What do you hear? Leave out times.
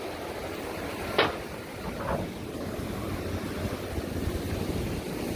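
Ocean surf washing in and running up the sand, a steady rush of breaking waves.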